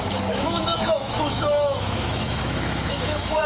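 Low engine rumble of a heavy vehicle passing, over acoustic guitar playing, dropping away just before the end.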